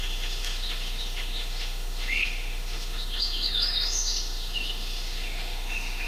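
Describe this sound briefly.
Wild songbirds singing and chirping in a quiet natural ambience.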